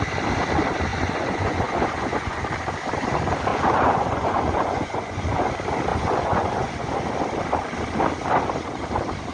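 Wind buffeting the microphone over shallow surf, with splashing of feet running through ankle-deep seawater from about the middle on.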